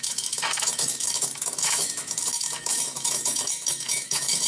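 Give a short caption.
Thick nickel-plated metal bead chain rattling in a continuous, dense clatter as it pours itself up over a cup's steel rim and falls away in a chain fountain (the Mould effect).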